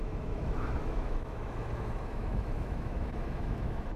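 Steady rumble of riding a KTM 390 Adventure motorcycle: wind buffeting the microphone over the engine running.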